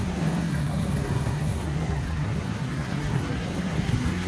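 Steady city road traffic: a continuous, fairly loud rumble of passing cars.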